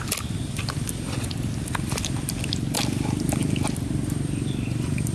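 Wet mud squelching and small sharp clicks as a plastic toy wheel loader is handled in a basin of thick mud, over a steady low rumble.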